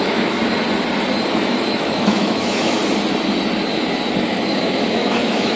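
Steady industrial machinery noise in a factory hall: a constant rushing hum with faint high steady tones over it.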